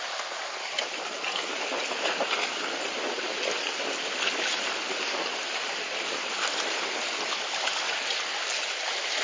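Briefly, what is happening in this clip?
Steady rushing outdoor ambience of breeze and lagoon water.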